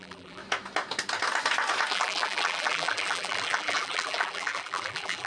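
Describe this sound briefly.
Audience applauding.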